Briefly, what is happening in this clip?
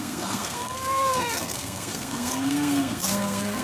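Holstein-Friesian dairy cows mooing: three long calls that rise and fall in pitch.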